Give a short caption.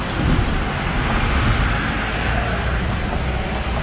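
Turbocharged Honda D16 four-cylinder engine running steadily, heard in several short clips joined by abrupt cuts.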